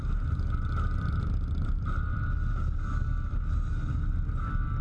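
A vehicle running with a steady low rumble, and a high whine that swells and fades several times.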